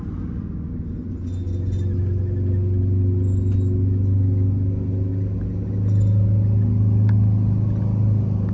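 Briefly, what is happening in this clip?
Detroit Diesel 8V92TA two-stroke V8 diesel of a Wanderlodge motorhome running as the coach drives along, heard from the driver's cab: a steady low drone with road noise.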